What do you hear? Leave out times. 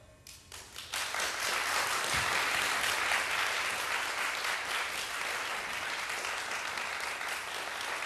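Audience applauding: a quiet pause.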